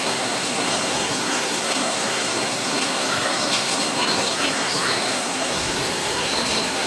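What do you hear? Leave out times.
Shallow forest stream flowing steadily over rocks.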